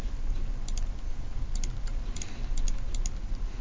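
Scattered sharp clicks at a computer, in small clusters about a second apart, over a steady low hum.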